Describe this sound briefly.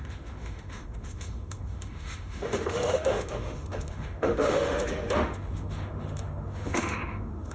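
Guinea pig's claws ticking and scuffing lightly on a wooden floor as it moves about.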